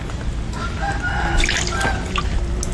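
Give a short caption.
Water dripping and splashing around a plastic basket of snails as it is dipped into a pond, with a few sharp clicks.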